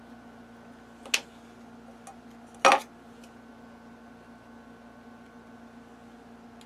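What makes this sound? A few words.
tabletop handling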